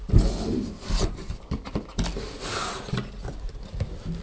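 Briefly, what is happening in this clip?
Hands handling a cardboard box and hard plastic card cases: soft scrapes, rustles and small clicks as the box lid comes off and the cases are lifted out and set down.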